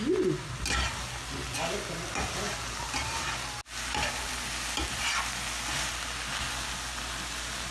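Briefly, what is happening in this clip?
Minced meat and diced carrots sizzling in a stainless steel pot while a metal slotted spatula stirs and scrapes them.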